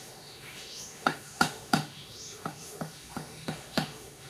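A utensil tapping and knocking against the plate of an electric waffle maker while batter is spread, about nine sharp taps in an uneven rhythm, two or three a second, starting about a second in.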